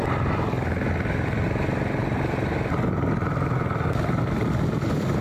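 A wooden river boat's engine running steadily while the boat is underway, a loud, even drone with a fast pulse.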